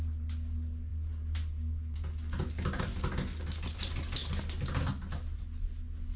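Steady low hum inside a moving ski gondola cabin. From about two seconds in, for about three seconds, a miniature dachshund yelps and whines, with clicks of its claws on the metal floor.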